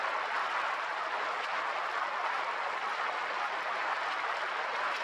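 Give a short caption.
Severe wind noise: air rushing over the 360 camera's microphone at road speed, a steady loud hiss with no letup.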